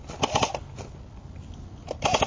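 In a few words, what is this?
airsoft gun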